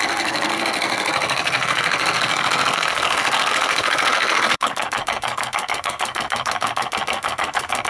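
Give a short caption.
Homemade solenoid engine, an electromagnet coil pulling a nail plunger that drives a crank and flywheel, running with a fast, even clatter, its switch clicking each time the coil is energized.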